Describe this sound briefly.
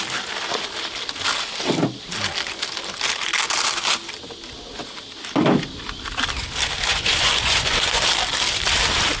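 Cardboard box and foam packing of a window air conditioner being opened and handled: continuous rustling and crinkling.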